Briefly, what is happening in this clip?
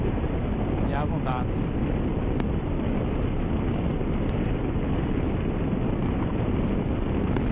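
Kawasaki Versys 650 parallel-twin engine running steadily at highway cruising speed, about 100 km/h, heard with heavy wind noise on the rider's camera microphone.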